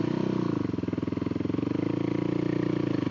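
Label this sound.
motorcycle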